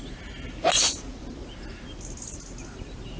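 A single sharp crack of a golf driver striking a teed ball, about a second and a third in.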